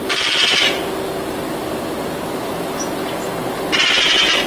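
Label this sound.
magpie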